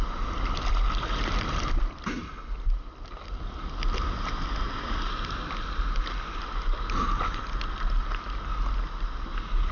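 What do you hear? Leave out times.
Water sloshing and splashing around a stand-up paddleboard and its paddle, with wind buffeting the action camera's microphone.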